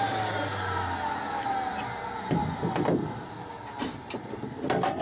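Grinding machine's motor spinning down after being switched off, its hum falling in pitch and fading out within the first second or two. Then come a few sharp clicks and knocks as the sanding wheel is handled at the spindle, ahead of fitting a wire brush.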